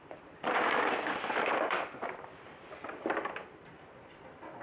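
Paper grocery bag crinkling and rustling as a cat moves inside it. A loud stretch of rustling starts about a second in and lasts just over a second, with a shorter rustle a little after three seconds.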